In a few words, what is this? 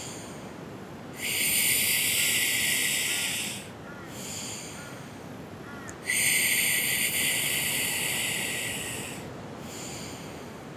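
breathing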